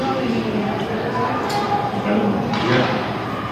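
Indistinct chatter of spectators, echoing in a hockey arena, with a couple of faint knocks about one and a half and two and a half seconds in.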